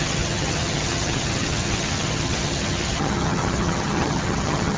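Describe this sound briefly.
Steady, even rushing hiss with no distinct beats or tones.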